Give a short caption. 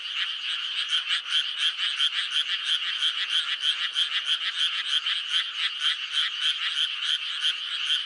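A large chorus of frogs croaking together, a dense, steady stream of rapid, overlapping high-pitched calls with no pause.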